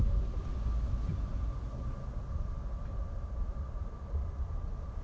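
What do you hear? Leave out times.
Low wind rumble on the microphone, broken by a few sharp clicks and knocks from the Ford Transit's cab door being opened and shut, with a faint steady tone underneath.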